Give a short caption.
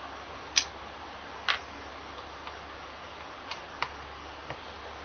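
Sharp clicks and taps of plastic parts and tools as the plastic casing of a Bluetooth speaker is taken apart by hand.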